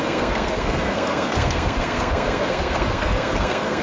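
Steady rush of a stream, with wind buffeting the microphone in low gusts from about halfway through and a few faint clicks of chopsticks in the cooking pot.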